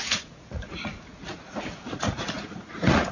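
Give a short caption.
Plastic toy parts and a cardboard box being handled: a few scattered knocks and rustles.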